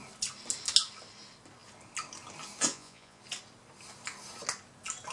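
A person eating crab-leg meat close to the microphone: irregular wet mouth smacks and clicks of chewing, with the loudest cluster about half a second in.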